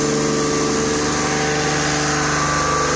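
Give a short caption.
High-pressure drum washer running: its electric-motor-driven high-pressure pump humming steadily over the hiss of water jets spraying inside the drum.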